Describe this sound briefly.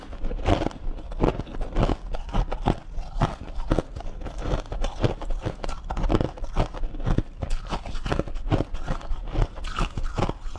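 A person biting and chewing packed crushed ice: a dense, continuous run of crisp crunches and crackles.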